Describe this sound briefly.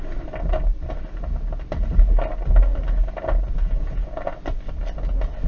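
Small pieces of polymer clay being stirred and tossed by fingertips on a glass work mat, giving many faint, irregular clicks and taps as the alcohol ink is mixed through them. A steady low hum runs underneath.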